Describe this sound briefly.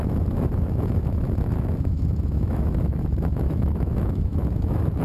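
Wind buffeting a motorcycle-mounted microphone at road speed, over the steady low drone of the motorcycle's engine while cruising.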